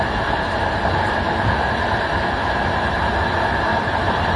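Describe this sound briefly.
Passenger train running, heard from its last carriage: a steady rolling noise of wheels on the rails, even throughout, with no distinct clicks or beats.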